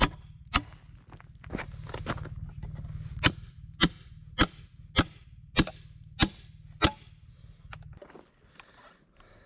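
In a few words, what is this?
power saw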